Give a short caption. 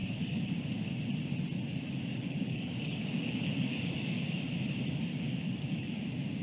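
Steady low wind rumble with a fainter higher hiss on an outdoor camera microphone, unchanging throughout.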